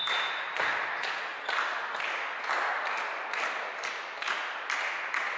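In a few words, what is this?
clapping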